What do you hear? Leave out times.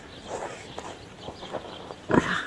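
Pigs grunting a few times.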